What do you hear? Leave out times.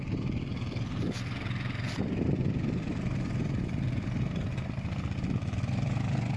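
A small engine running at a steady speed while under way, with a rushing noise of wind or water over it.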